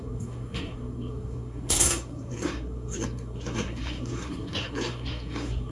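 Tortilla chips being chewed: a scatter of short, crisp crunches, the loudest a little over one and a half seconds in.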